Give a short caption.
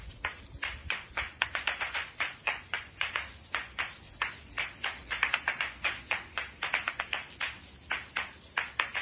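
Two pairs of asalato (kashaka), seed-filled shells joined by a cord, played freestyle.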